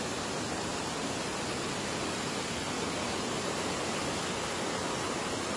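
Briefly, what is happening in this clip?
Waterfall pouring over a rock ledge, heard right at its lip: a steady, unbroken rush of falling water.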